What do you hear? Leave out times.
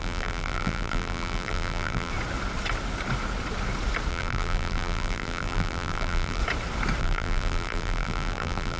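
Water lapping against the hull of a dragon boat drifting at rest.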